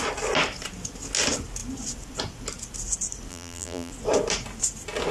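Sheet of 80 g/m² printer paper crinkling and rustling under the fingers as a squash fold is pressed flat, in a handful of short, irregular crackles, the sharpest about half a second in.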